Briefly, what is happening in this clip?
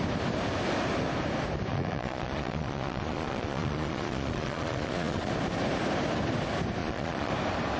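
Steady wind buffeting the microphone, a dense rushing noise without a distinct engine note.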